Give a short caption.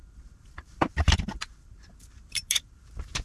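Irregular metal clicks, clinks and knocks from a Holley two-barrel carburettor being taken apart by hand with a screwdriver, its metal parts and screws knocking against each other and against a steel bench plate.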